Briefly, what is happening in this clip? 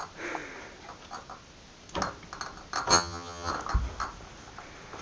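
A cat climbing into a plastic recycling bin: faint rustling, scattered clicks and knocks as its paws and body press on the cardboard boxes and plastic inside.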